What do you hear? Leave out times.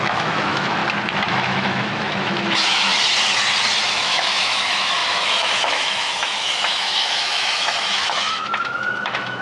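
Building fire crackling.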